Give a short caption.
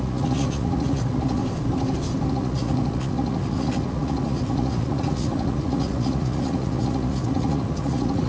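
Sharpie permanent marker writing on paper, its felt tip making short, irregular scratchy strokes as a line of words is written by hand, over a steady low hum.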